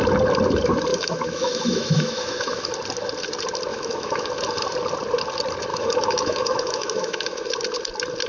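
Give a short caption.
Underwater sound of a scuba diver's regulator.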